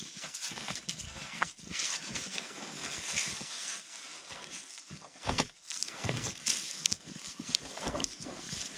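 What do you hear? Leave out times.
Snow crunching and scraping as a birch pole is dragged through deep snow and pushed under a snowmobile to serve as a lever.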